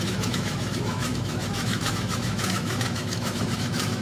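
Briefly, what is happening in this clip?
Folded paper entry slips being shaken and swirled in a ceramic bowl, giving a continuous rustling and scraping that stays steady throughout.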